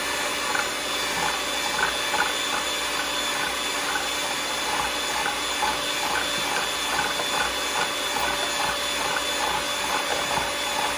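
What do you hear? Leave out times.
Electric hand mixer running steadily, its beaters whipping instant coffee, sugar and hot water in a ceramic bowl, with spells of rapid clicking from the beaters against the bowl.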